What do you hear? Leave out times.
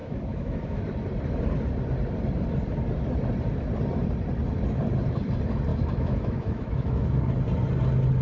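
Freight train of hopper cars rolling across a steel truss bridge, a steady rumble of wheels on rail.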